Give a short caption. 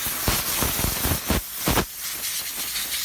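Engine-wash spray gun with a yellow canister hissing steadily as it sprays cleaning liquid over a diesel engine.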